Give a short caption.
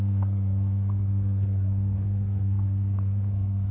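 Engine of a car-shaped watercraft running steadily under way on the water.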